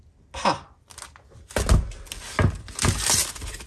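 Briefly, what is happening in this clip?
Plastic food packaging crinkling and rustling as ingredients are handled and unpacked, with irregular sharp clicks and knocks.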